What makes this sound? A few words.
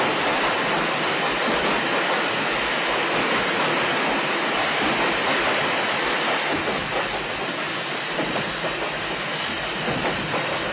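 electric train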